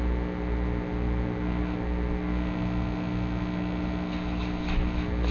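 Steady electrical mains hum on an open microphone line, with a brief faint click about four and a half seconds in.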